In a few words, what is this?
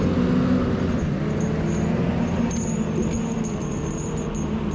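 skidder engine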